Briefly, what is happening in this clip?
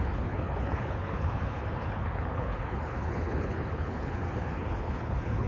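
Steady low rumble of road traffic and distant jet aircraft noise, swelling and easing slightly.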